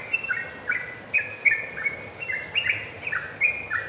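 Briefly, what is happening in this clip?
Yellow-vented bulbul singing in full voice: a continuous stream of quick, short chattering notes without a break.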